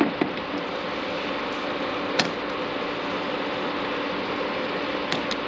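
A few sharp clicks and light knocks from car door handle parts being handled, over a steady background hum. Two clicks come near the start, one about two seconds in, and two close together near the end.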